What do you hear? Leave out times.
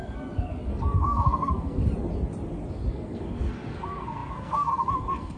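Zebra dove cooing.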